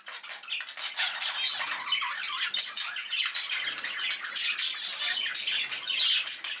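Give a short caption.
Budgerigars chattering and squawking, many quick high calls overlapping with no pause.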